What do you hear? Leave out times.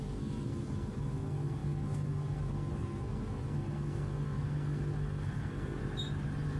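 Kelana Jaya Line LRT train's linear-induction traction drive heard from inside the car.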